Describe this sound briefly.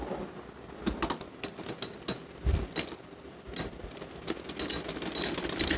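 Domestic sewing machine stitching. It starts with scattered separate clicks and short runs.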